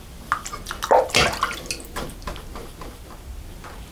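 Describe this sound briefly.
Shaving brush swirling wet lather on the face.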